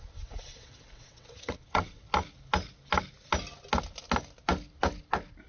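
Hammer striking a wooden slat panel: about ten quick, even blows, roughly three a second, beginning about one and a half seconds in.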